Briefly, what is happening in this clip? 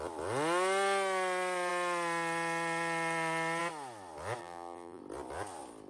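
Gas two-stroke chainsaw bucking firewood rounds. It revs to full throttle while cutting and drops back to a ticking idle between cuts.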